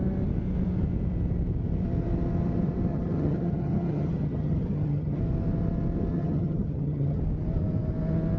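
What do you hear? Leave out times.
Motorcycle engine running on the move, heavy wind rumble on the microphone, with the engine note climbing slowly several times as the bike accelerates.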